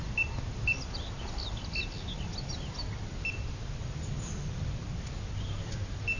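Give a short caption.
Outdoor ambience of small birds singing, many short high chirps and trills, over a steady low rumble of wind. A handful of short, high single-pitch beeps come at irregular intervals.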